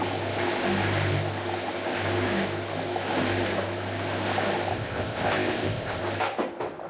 Washing machine 11 rhythm drain
Various sections of washing machine cycle.
washing-machine, machine, water, wash, cycle, washing, soap, rinse